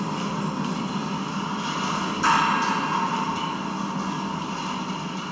Lithuania, Paluse, fence
wired fence in a wind